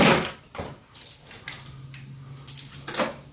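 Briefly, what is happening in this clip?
Metal parts and hand tools clattering in a car's engine bay as parts are worked loose: a scattered run of clicks and knocks.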